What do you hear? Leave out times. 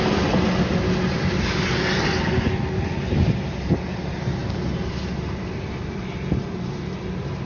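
Engine and road noise inside a moving Tata car's cabin, with a steady low hum.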